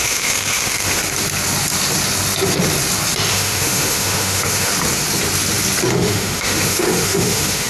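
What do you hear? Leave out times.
Ampalaya (bitter melon) and egg sizzling in a stainless steel pan over a gas flame: a steady frying hiss.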